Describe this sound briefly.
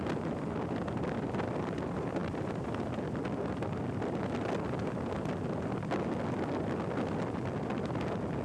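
Loud, steady wind rush buffeting the microphone while riding a Vespa 300 scooter at highway speed, with no clear engine note standing out.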